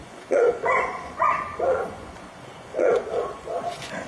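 A dog barking in a run of short, sharp barks, about five in all, the loudest about three seconds in.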